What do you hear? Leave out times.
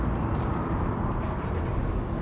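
City street traffic: cars and buses running and passing.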